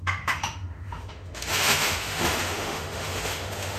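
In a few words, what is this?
paper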